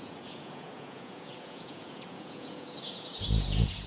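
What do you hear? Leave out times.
Small songbird singing: rapid, high-pitched chirping and warbled phrases with short pauses between them.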